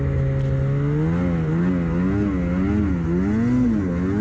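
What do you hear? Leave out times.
Snowmobile engine running under way.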